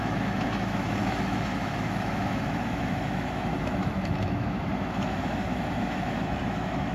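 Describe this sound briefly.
Kubota U35 mini excavator's diesel engine running steadily while it works, with a few short clicks or clanks here and there.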